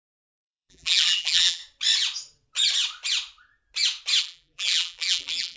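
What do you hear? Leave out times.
A parrot squawking.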